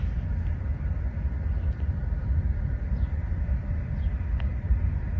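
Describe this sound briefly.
Wind buffeting the microphone outdoors: a steady low rumble, with a few faint ticks.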